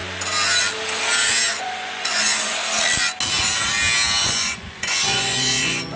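Angle grinder grinding the edge of a steel cleaver blade, a harsh steady grinding noise that dips briefly twice, about halfway through and again a second or so later, as the disc lifts off the steel.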